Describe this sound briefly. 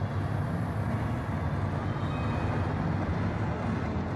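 Steady low rumbling ambience of a crowded exhibition hall, with faint voices of visitors underneath.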